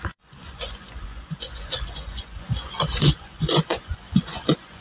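Wooden pestle pounding chili peppers in a coconut-shell bowl: a string of irregular wooden knocks, faint at first and louder and quicker from about three seconds in.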